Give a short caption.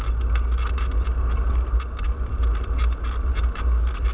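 Steady low rumble of wind buffeting and road vibration on the microphone of a handlebar-mounted camera, as a bicycle rides along a paved street.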